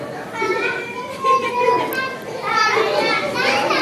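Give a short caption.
Several young children's voices chattering and calling out over one another without a break.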